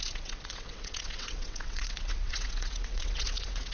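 Plastic packaging around a four-pack of white erasers crinkling in irregular crackles as fingers handle and turn it.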